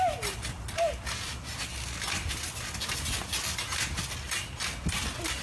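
Trampoline springs and frame creaking and clicking irregularly, two or three sharp clicks a second, as children bounce on it.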